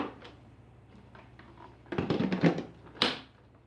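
Hollow plastic knocks and clatter as the dust container of an Electrolux UltraFlex canister vacuum is fitted back into the machine, ending in one sharp click a little after three seconds in as it snaps into place.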